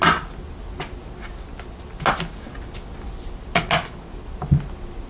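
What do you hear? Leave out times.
Silicone bubbles on a Go Pop Colorio push-pop game being pressed down one at a time.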